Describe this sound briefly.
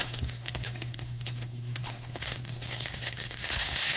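Foil wrappers of Panini Donruss Optic basketball card packs being torn open and crinkled by hand, in bursts with short pauses between, over a steady low hum.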